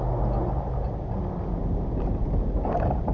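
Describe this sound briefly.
Ram 2500 pickup truck running while plowing snow, over a steady rough noise.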